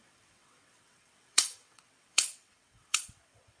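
Three sharp plastic snaps, a little under a second apart, as cutting pliers bite through the rim of a used Tata Nano fuel filter's plastic housing.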